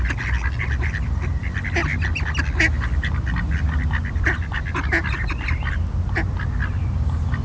lippstadt, ducks
typical sound of this city ("venice of westphalia"). a flock of water birds: ducks, coots, swans etc.
recorded june 23rd, 2008.
project: "hasenbrot - a private sound diary"
Lippstadt, Germany